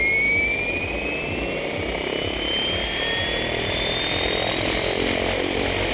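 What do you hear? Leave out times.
Electric RC helicopter (Mikado Logo 800) spooling up on the ground.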